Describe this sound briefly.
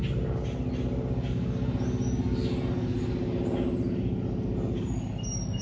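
Piston-engined propeller aircraft flying over, its engine droning, the pitch drifting as it passes. Short bird chirps over it.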